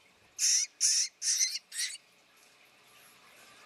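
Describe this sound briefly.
Blue jay fledgling giving begging calls while being hand-fed.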